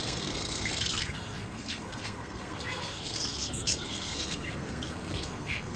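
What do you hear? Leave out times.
High-pitched chirps and twittering calls from small animals.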